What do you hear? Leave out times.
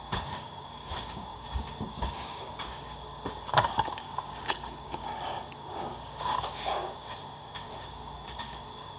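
A person eating a sausage muffin: biting and chewing, with irregular clicks, knocks and rustles of movement.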